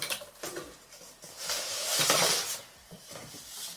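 Products and packaging being handled on a table: a sharp clack at the start, a few light knocks, and a rustle of packaging about two seconds in.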